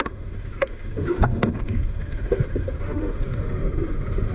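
Underwater sound picked up by a submerged camera: a steady muffled low rumble of water with scattered sharp clicks and knocks, strongest about a second in, over faint wavering tones and a faint steady high whine.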